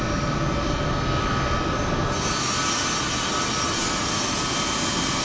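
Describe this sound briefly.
Jet engines of a U.S. Air Force C-17 Globemaster III running on the ground.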